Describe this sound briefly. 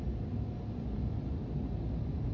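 Jet airliner cabin noise on the approach to landing: a steady rumble of engines and airflow heard from inside the cabin, with a faint steady whine above it.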